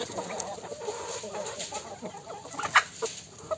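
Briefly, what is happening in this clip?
A flock of chickens clucking as they forage.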